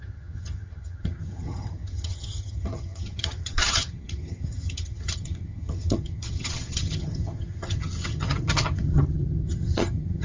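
Clear protective plastic film being pulled back from the sticky diamond painting canvas and paper sheets being handled: crackling, peeling and rustling in short strokes. A dull thump late on is the loudest sound.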